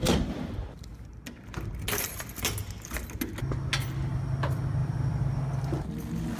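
Scattered light clicks and rattles, then a low steady hum that sets in about halfway through.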